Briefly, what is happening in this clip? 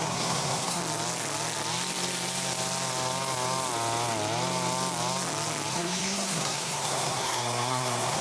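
Zenoah BCZ261 brushcutter's 25.4 cc two-stroke engine running at high revs, its pitch wavering up and down over and over as the saw-type nylon cutter head is swept through tall grass.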